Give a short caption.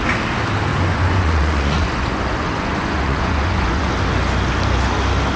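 Steady rolling and wind noise from a bicycle moving along a paved path, with road traffic in the background.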